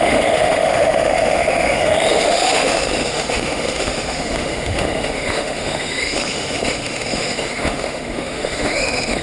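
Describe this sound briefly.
Small electric 1/18-scale Mini Recon RC truck driving over gravel, its motor whining up and down in pitch as it speeds up and slows.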